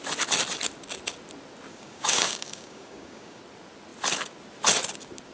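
Ferro rod struck with a scraper over birch bark to throw sparks: a quick run of short scrapes, then three single strikes a second or two apart, as the bark is coaxed to light.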